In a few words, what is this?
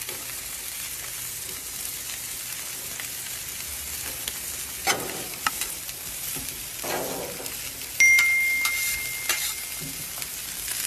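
knife chopping, griddle sizzle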